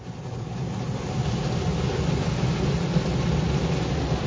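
Water from a burst pipe pouring onto a car's windscreen and roof, heard from inside the cabin as a steady low rushing noise that swells over the first second or so. A brief voice comes in at the very end.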